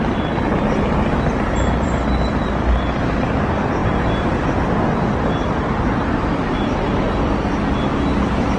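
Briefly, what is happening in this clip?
Jet engines of a twin-engine wide-body airliner running at taxi power as it rolls past.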